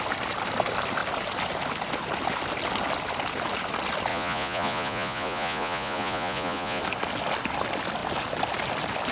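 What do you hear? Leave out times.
Steady running water, a continuous even rush and trickle.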